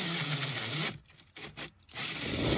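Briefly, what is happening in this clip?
Cordless drill driving a hole saw into a boat's dashboard panel in about four short bursts, the motor speed rising and falling within each as the saw bites.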